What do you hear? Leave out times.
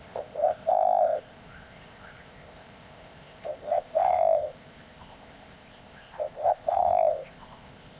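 Spotted dove cooing.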